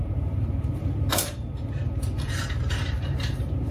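Wooden clothes hangers being handled on a metal clothes rail: one sharp clack about one and a half seconds in, then rustling and scraping of hangers and knit garments, over a steady low hum.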